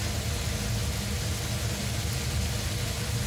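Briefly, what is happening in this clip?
Sausages sizzling as they fry in a frying pan, over a steady low hum.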